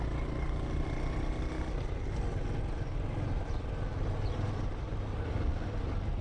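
Moving vehicle running along a road, a steady engine and road noise with heavy wind rumble on the microphone.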